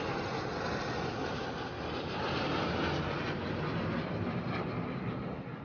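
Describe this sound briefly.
Formation of jet aircraft flying over.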